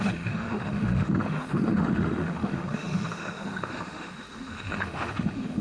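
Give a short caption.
Underwater ambience picked up by a submerged camera: a low, uneven rumble of moving water that swells and fades, with a few faint clicks.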